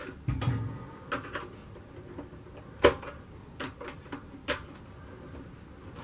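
Irregular sharp clicks and knocks of hands working a retaining clip loose inside a freezer cabinet, about eight in all, the loudest about halfway through.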